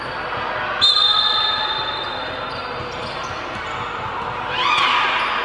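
Basketball game play on an indoor court: sneaker squeaks, and two sharp knocks, about half a second in and near the end, each followed by a high ringing tone that fades slowly.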